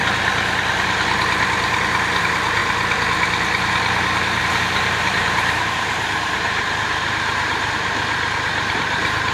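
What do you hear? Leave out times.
MF 385 tractor's diesel engine running steadily while its hydraulics tip a trailer load of chopped wheat straw.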